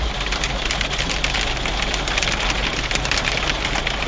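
Sleet and hail hitting a motorhome's windscreen and roof, heard from inside the cab as a dense, steady run of small ticks.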